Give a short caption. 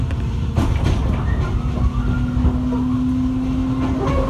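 205-series electric commuter train gathering speed, heard from inside the car: a steady low rumble of wheels and running gear with scattered clicks over the rail joints, and a motor whine that slowly rises in pitch.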